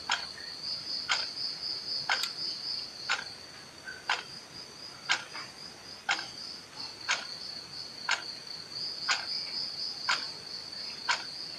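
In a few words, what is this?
wall clock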